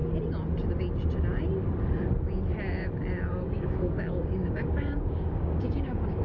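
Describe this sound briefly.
Road and engine noise inside the cabin of a moving car: a steady rumble.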